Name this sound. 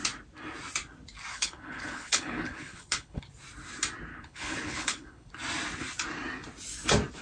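razor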